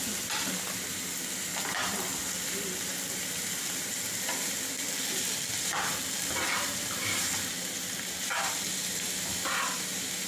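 Chopped onions and green chillies sizzling in hot oil in a pan while a spoon stirs them, scraping and knocking against the pan in about seven short strokes. The onions are being sautéed until browned.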